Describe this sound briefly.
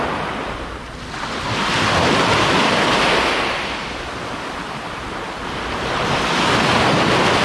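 Ocean surf.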